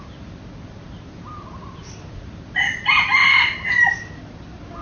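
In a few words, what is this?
rooster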